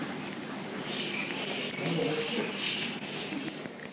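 Baby large-footed myotis (Myotis adversus, a fishing bat) squeaking with its dummy in its mouth: one high, short squeak about half a second in, then from about a second and a half a quick run of sharp squeaks, about five a second.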